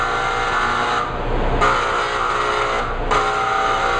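Handheld spray gun spraying a white chocolate coating in bursts, a buzzing hiss that starts and stops with the trigger. One burst cuts off about a second in, another starts near two seconds, and a third follows straight after it and stops near the end.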